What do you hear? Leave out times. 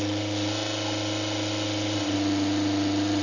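Renault Trafic's freshly swapped 2165cc four-cylinder engine idling as a steady, even hum, run to circulate coolant while the cooling system is bled.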